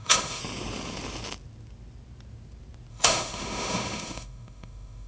Sound effects > Objects / House appliances
lighting matchstick
Lighting two matchsticks individually. Recorded with Zoom H2.
fire, matchstick